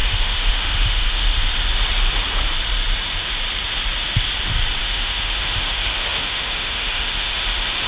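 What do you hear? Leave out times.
Steady rush of water pouring through a river lock and dam, with low irregular bumps on the microphone.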